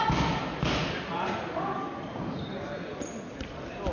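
Wrestling on a mat: a few dull thuds of bodies and hands on the mat in the first second, among shouted voices of coaches and onlookers.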